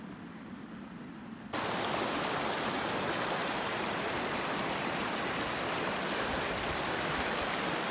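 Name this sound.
river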